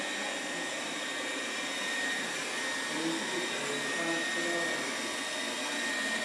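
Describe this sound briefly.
Cecotec Conga 4690 robot vacuum running as it moves across the floor: a steady suction-fan hiss with a constant high whine.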